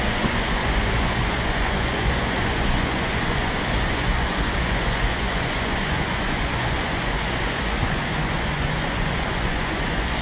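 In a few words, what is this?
waterfall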